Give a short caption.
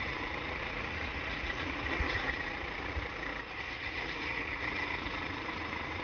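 Four-stroke kart engine running at racing speed, heard from a camera mounted on the kart, with road noise.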